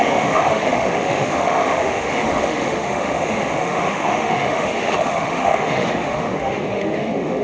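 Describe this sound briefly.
Model railway wagon carrying an on-board camera rolling along the track: a steady rolling rattle of its wheels on the rails, heard from the wagon itself.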